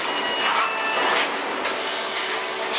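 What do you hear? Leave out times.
Concrete block-making machine running: a steady hum from its motors and hydraulics, dropping out and returning now and then, under continual metallic clanking and rattling of the mould and steel pallets.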